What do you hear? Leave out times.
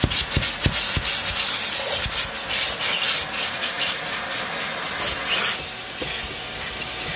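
Vacuum cleaner running, its crevice nozzle rubbing and scraping across cloth seat upholstery and carpet in short, irregular strokes.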